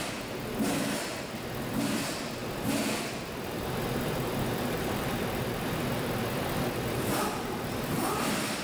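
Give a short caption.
A steady mechanical running noise like an engine.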